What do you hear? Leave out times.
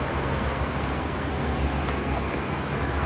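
Steady hiss of rain falling on the canal water and the canoe, with a low steady hum underneath.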